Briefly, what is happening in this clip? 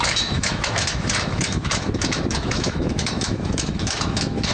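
Construction-site work on steel pipe scaffolding: frequent, irregular metal clanks and taps over a steady low engine rumble.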